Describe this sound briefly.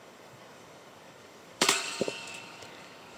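A disc golf putt striking the metal basket low.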